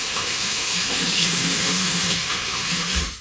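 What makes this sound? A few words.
tap and razor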